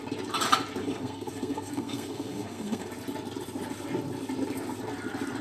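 Water running steadily while steel dishes are washed by hand, with a clatter of a metal utensil a little under a second in.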